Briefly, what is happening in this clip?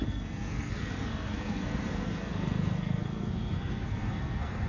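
Vehicle and traffic noise heard from inside a car on a main road.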